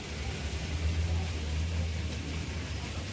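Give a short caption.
Dosa sizzling on a hot griddle under its pasta topping: a steady soft hiss.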